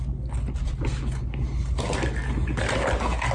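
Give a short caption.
Close-up eating: quiet chewing.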